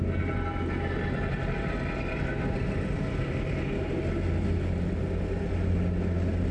Easter Rd, Edinburgh, UK - Lidl construction site
Lidl construction site, Easter Road, 19th June 2018, recorded from my bedroom window
12 June 2018, 09:48